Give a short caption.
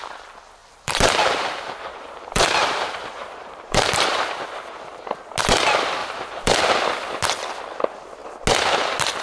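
Two consumer firework cakes firing.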